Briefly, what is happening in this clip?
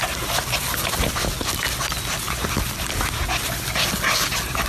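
Pyredoodle puppies panting faintly as they play in the grass, with scattered small rustles and clicks.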